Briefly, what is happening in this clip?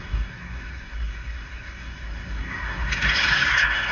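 D&S IQ soft-touch automatic car wash machine running over the car.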